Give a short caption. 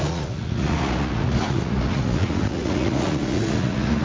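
Sidecar motocross outfits' engines revving hard as they race past, the pitch rising and falling over and over.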